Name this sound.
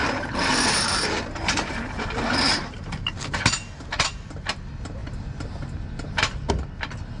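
floor jack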